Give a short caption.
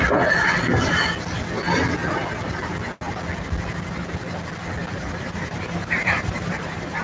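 Sheets of paper being handled and smoothed flat on a table by hand.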